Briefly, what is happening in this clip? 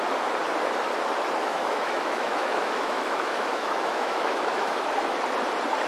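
Fast-flowing river water rushing over rapids, a steady even rush with no breaks.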